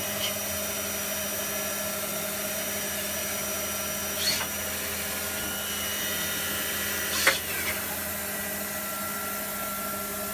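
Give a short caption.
Citizen K12E VIIP Swiss-type CNC lathe running: a steady mechanical hum carrying several constant tones, with higher whining tones that switch on and off and a few short ticks. A sharp click.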